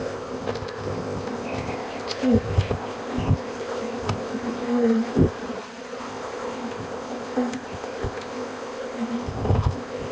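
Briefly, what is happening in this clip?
Wild honeybee colony buzzing as a low, steady hum, with a few short knocks and handling noises.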